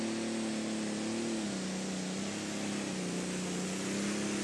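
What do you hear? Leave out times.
John Deere 4455 pro farm pulling tractor's diesel engine running flat out under load, with a high turbocharger whistle over it; its note sags and recovers several times.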